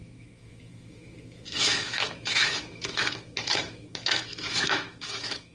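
A spatula stirring and turning stir-fry vegetables in a frying pan: short scraping, rustling strokes about two a second, starting a couple of seconds in.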